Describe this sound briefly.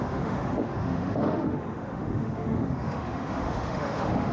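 Sawmill log singulator and its log-handling machinery running: a steady low mechanical din with a few knocks and clatters scattered through it.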